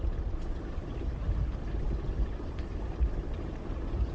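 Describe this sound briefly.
Wind rumbling on the microphone.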